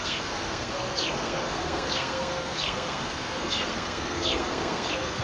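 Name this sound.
bird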